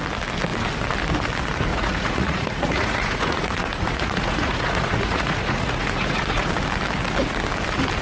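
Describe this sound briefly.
Steady rain falling, a continuous hiss with many irregular sharp taps of drops landing close by.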